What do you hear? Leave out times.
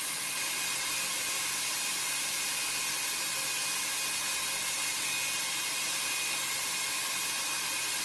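Hot air seam sealing machine running, a steady hiss of blown hot air.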